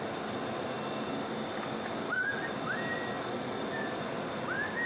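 A person whistling a few short notes, each sliding up to a held pitch and dropping away, starting a little over halfway through, over a steady hiss of workshop room noise.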